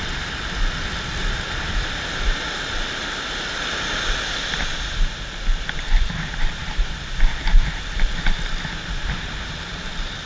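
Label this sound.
wind noise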